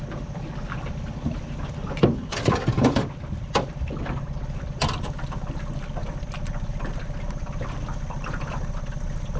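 Crab pot hauled up out of the water by its rope beside an aluminium boat: loud splashing as it breaks the surface about two to three seconds in, then dripping and a few sharp knocks of the pot against the hull. A steady low rumble runs underneath.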